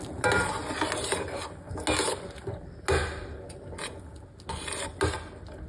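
Metal spoon clinking and scraping against a stainless steel saucepan while stirring a pot of hot tea. There are four sharp clinks spread over several seconds, with lighter scrapes and ticks between them.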